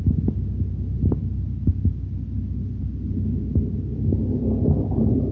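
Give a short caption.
Steady low outdoor rumble with faint, irregular ticks scattered through it.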